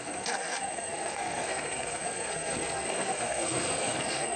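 Porcupine rattling its raised quills as a warning to a leopard: a steady, dry rattle that grows slightly louder, with a couple of sharp clicks about half a second in.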